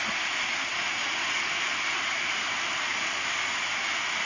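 Steady rushing hiss of water, even and unbroken, with no distinct splashes or impacts.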